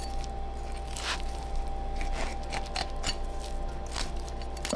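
Kitchen prep handling sounds: scattered light knocks and crunchy cutting or scraping, with one sharper knock near the end, over a steady faint hum.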